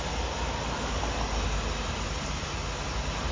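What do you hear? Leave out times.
Steady outdoor background noise: a low rumble with an even hiss over it and a faint, steady high whine.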